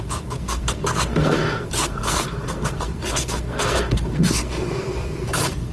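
Sharpie felt-tip marker writing on a paper pad: a quiet run of short, irregular scratchy strokes as letters are drawn.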